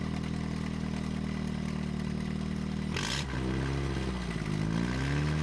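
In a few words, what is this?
car engine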